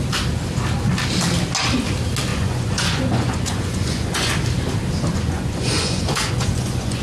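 Scattered, irregular light clicks and knocks over a steady low hum, the sharpest click about one and a half seconds in.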